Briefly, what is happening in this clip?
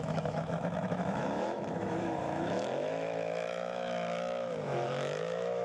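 Suzuki Formula Offroad buggy's engine revving hard under full load on a steep sand climb.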